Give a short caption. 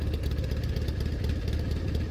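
Honda GL650 V-twin motorcycle engine idling steadily.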